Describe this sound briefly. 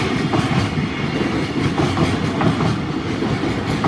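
Long JR Freight train of container flat wagons rolling past, a steady clickety-clack of wheels over rail joints.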